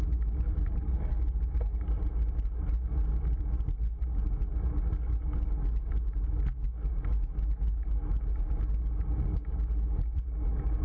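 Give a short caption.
Wind buffeting a GoPro Hero 3's microphone on a moving bicycle: a loud, steady low rumble.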